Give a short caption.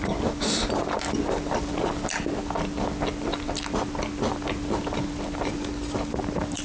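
Close-miked biting and chewing of a cream-filled choux pastry ring.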